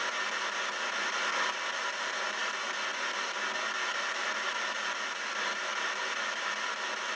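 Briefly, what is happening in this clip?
Ghost box sweeping radio frequencies.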